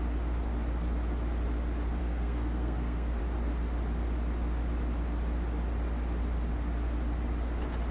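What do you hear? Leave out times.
Steady low hum and hiss of background noise, unchanging throughout, with no distinct sounds standing out.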